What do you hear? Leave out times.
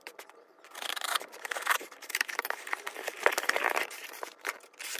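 Cardboard shipping box being torn open by hand, with the cardboard tearing and the plastic film inside crinkling.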